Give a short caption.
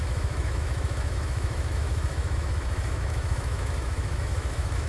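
Garden tractor engine idling steadily, a constant low running sound with no change in speed.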